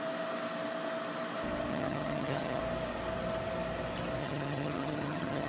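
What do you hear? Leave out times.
Steady hum of factory machinery with water running and splashing in a cooling tank, with a few brief clicks.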